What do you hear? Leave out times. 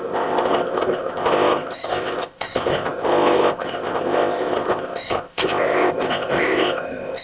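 Cricut Explore Air 2 cutting machine engraving acrylic with its metal engraving tip: the carriage and roller motors whir, changing pitch as the head moves, with a few brief breaks.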